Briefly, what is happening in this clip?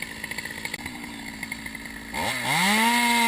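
Small top-handle chainsaw cutting pine limbs.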